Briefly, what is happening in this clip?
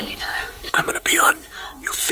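Whispered speech close to the microphone: people talking in whispers to stay silent near a live broadcast.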